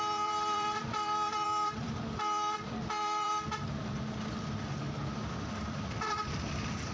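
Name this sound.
bus horn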